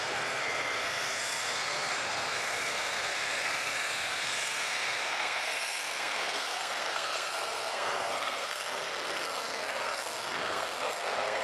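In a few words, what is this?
jet engine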